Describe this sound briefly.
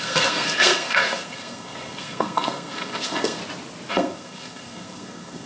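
Melamine-faced particle board panel being set down on a table saw top and shuffled into place against the fence.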